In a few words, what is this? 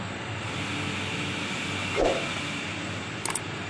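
conveyor belt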